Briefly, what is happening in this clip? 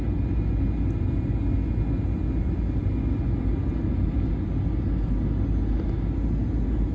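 Steady airliner cabin noise during the descent: a loud, even rumble of engines and airflow.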